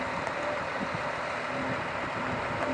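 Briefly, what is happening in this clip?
A 2001 GMC C7500 medium-duty truck's engine running steadily at idle.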